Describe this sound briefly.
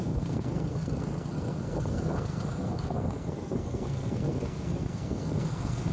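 Motorbike engine running steadily in dense road traffic: a continuous low rumble mixed with the noise of surrounding motorbikes and cars.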